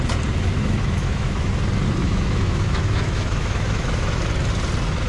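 Steady low rumble of an idling tow truck's engine, with a couple of faint clicks.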